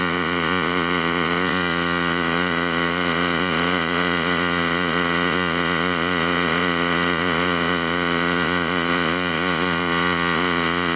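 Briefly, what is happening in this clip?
MIG welding arc on a DIY CNC welding rig, laying one continuous bead: a steady electric buzz with hum that holds even and unbroken.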